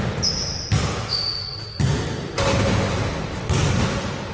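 A basketball bouncing on a gym's court floor, about five hits roughly a second apart, each echoing in the hall. Two short, high squeaks come in the first two seconds.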